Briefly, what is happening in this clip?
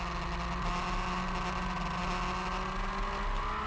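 Motorcycle engine heard from on board at speed on a race track.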